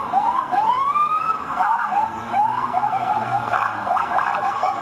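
Police car sirens sounding, more than one at once: repeated rising sweeps that quicken into a fast yelp about three seconds in.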